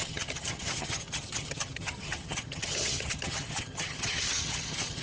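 Dry tobacco leaf wrap being handled and crinkled close to the phone's microphone: rapid, irregular crackling.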